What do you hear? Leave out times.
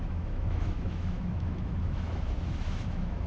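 Wind buffeting the microphone over a boat engine's low rumble. A hooked blue marlin splashes alongside the hull.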